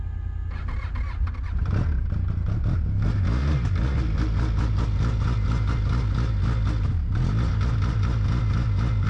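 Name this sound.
engine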